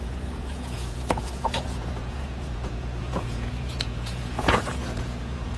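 Pages of a thick paperback textbook being turned by hand: a few light paper rustles and taps, the loudest about four and a half seconds in, over a low steady room hum.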